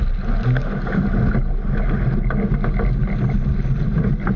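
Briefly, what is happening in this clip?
Water sloshing and splashing in and against a swamped Optimist dinghy in choppy water, with wind buffeting the camera's microphone, heard through a waterproof camera housing. Many small irregular knocks of water and hull run through a steady low rush.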